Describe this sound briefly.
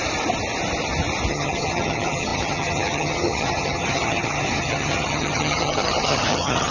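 River water rushing through rocky channels and over small cascades, a steady rush.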